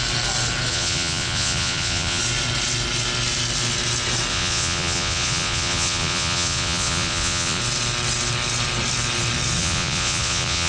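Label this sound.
arc welder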